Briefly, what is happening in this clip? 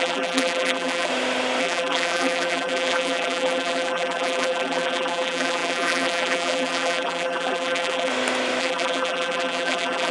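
Steady hum of a small motor running.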